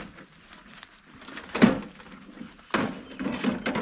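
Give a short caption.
Irregular knocks, clunks and clatter of camping gear being handled and set out on a vehicle's tailgate table.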